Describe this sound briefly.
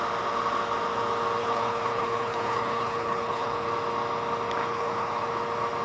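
Rotating neodymium-magnet drum and its drive motor spinning steadily at about 7,000 RPM: an even mechanical hum with several steady tones held over it.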